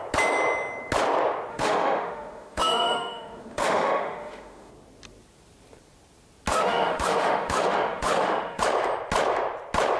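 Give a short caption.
Walther PPS M1 9mm pistol fired in four strings of quick shots, about seven or eight to a string, with short pauses between strings. The shots ring with a metallic clang, the sound of hits on steel targets.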